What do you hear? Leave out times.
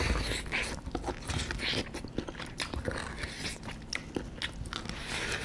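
Close-miked eating.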